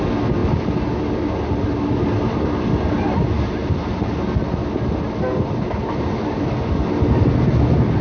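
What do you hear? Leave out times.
Diesel-hauled passenger train running along the track, heard from on board as a loud, steady rumble of wheels and running gear.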